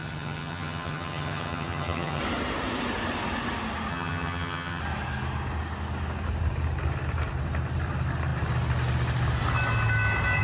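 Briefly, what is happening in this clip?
A train's horn sounds several blasts of a grade-crossing signal over a low rumble, the last blast the loudest.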